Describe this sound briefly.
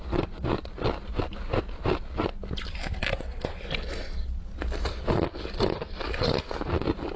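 Hard clear ice being bitten and chewed close to the microphone: a dense run of crunching and crackling.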